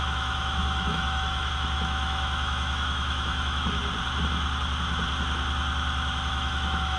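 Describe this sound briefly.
Diesel engine of a B-double tipper semi running steadily while the tipper is raised to dump the load.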